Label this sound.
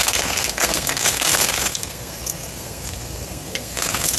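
plastic packet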